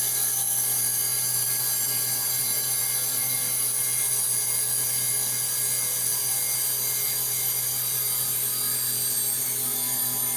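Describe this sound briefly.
CNC router spindle running as its cutter mills a stone sculpture: a steady low hum with a high hiss that hardly changes.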